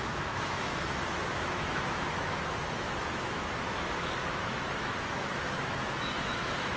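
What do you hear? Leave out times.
Steady road traffic of motorbikes and cars passing on a wide multi-lane street.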